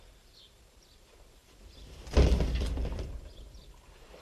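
An IBC tank in its steel cage being tipped up onto the edge of its pallet: a sudden loud knock and rattle about halfway through, dying away over about a second.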